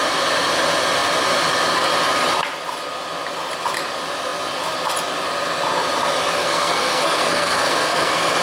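Solder fume extractor fan running with a steady whoosh, with a few light clicks and taps from work at the bench partway through.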